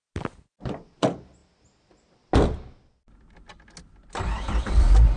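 Sharp ticks about twice a second, then a single loud thump about two and a half seconds in. Near the end a car's running noise rises in, with a low rumble, and it carries on steadily.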